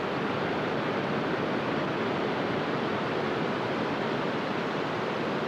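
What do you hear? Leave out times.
Sea waves breaking in low lines and washing over a wide, flat sandy beach: a steady, even rush of surf with little rise and fall.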